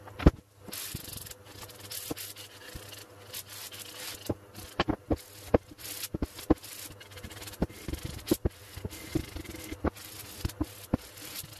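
Hand sanding a wooden block with a sanding block: quiet, irregular rubbing strokes with light taps and knocks as the block is worked.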